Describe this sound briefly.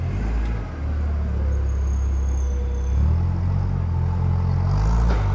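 Forklift clamp truck's engine revving up and falling back again and again while it works, its hydraulics lifting and clamping pallet loads.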